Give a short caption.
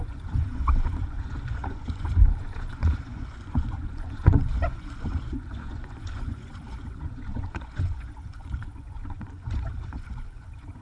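Kayak being paddled: paddle strokes splashing and dripping over a low rumble of water against the hull, picked up from the kayak's deck.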